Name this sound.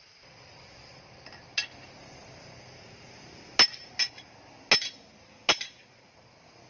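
hammer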